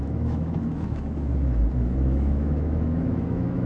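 Passenger car's road and engine rumble heard inside the cabin while the car brakes hard and swerves at about 55 km/h. The deep, steady rumble has a wavering engine tone over it.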